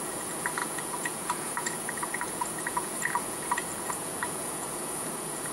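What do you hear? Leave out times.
Brewed coffee dripping from a Kalita Wave pour-over dripper into the mug below as the coffee bed drains, faint scattered drips.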